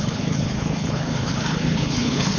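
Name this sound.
engine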